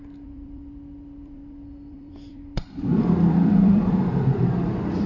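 Large CNC upholstery sewing machine: a steady electrical hum, then a sharp click about two and a half seconds in, after which the machine runs loudly with its sewing head stitching leather for about three seconds.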